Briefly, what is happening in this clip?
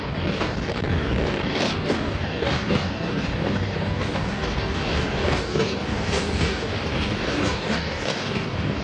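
Freight train rolling past at close range: the steel wheels of the freight cars clack over the rail joints in a steady rumble.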